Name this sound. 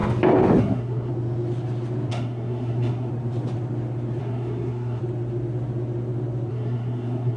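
knock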